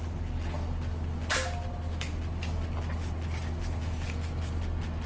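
Steady low hum of shop room tone, with one sharp click about one and a half seconds in and a few lighter clicks and taps after it, as a card and small items are handled at a checkout counter.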